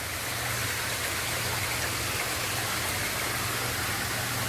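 Koi pond's water pump running: a steady low hum under the even hiss of flowing water.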